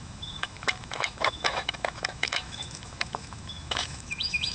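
A dog's jaws snapping and biting at a locust in the grass, heard as a few sharp clicks. Birds chirp in the background, with a quick run of bird notes near the end.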